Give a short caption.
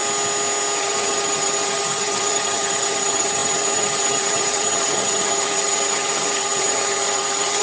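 Simoniz 1800 PSI electric pressure washer running: the steady hiss of its water jet spraying onto concrete, over a steady, high electric whine.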